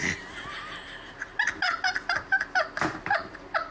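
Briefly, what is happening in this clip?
A person laughing.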